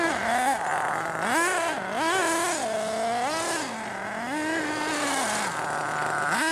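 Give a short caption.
Nitro Star F4.6 glow engine of a 1/8-scale HPI Trophy truggy revving up and down over and over.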